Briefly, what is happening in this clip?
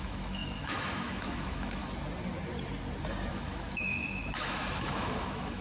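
Doubles badminton rally: rackets strike the shuttlecock with sharp cracks, several times.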